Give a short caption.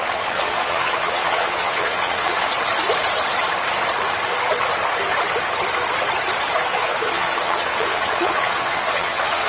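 River rapids: fast water rushing and splashing over rocks in white water, a steady, unbroken rush.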